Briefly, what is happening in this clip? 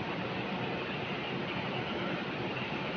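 Indian Railways express train rolling past on the rails, its tail-end luggage and brake van drawing away: a steady, even noise of wheels on track with no distinct clickety-clack rhythm.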